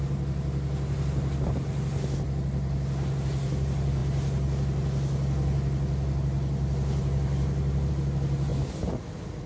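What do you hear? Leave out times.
Fishing boat's engine running with a steady low hum, with wind noise on the microphone.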